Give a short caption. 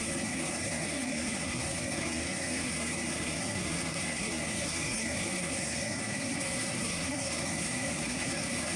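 Bruce SGV-400 vibratory hammer driving a steel sheet pile, a steady, loud mechanical hum together with the diesel engine of its hydraulic power pack running, with a thin high whine over it.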